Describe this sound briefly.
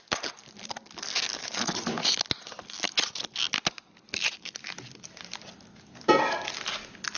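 Packaging tape being ripped off and paper and plastic wrapping crinkling, a dense run of rustles, tears and small crackles.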